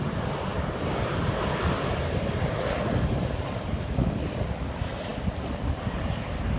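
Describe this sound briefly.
Japan Airlines twin-engine jet airliner's engines on approach and landing: a steady jet rumble.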